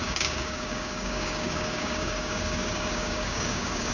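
Steady rumble and hiss of road traffic in the background, with a single sharp click about half a second in and a faint steady tone that stops near the end.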